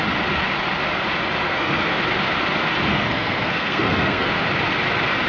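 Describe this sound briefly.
Steam locomotive standing at a station platform, a steady hissing roar of steam with irregular low rumbles, heard through an old film soundtrack.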